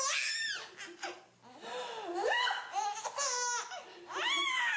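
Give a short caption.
Baby laughing in high-pitched, squealing bouts, three of them with short breaths between.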